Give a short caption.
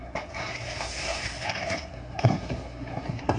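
Plastic bag rustling and crinkling as it is pulled out of a cardboard carton.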